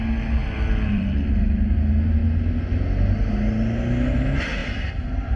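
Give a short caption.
Subaru Impreza's flat-four engine under hard driving on a race track, its note rising and dropping several times as it accelerates and eases off between corners.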